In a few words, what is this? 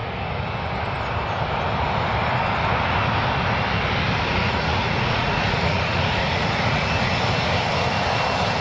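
jet airliner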